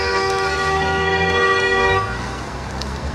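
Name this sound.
car horn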